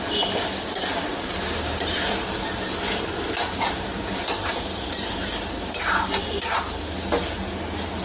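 Metal spatula stirring chopped tomatoes into frying chicken curry in a metal kadai, scraping and knocking against the pan about once a second over a steady sizzle. The tomatoes have just gone in, to cook down until soft.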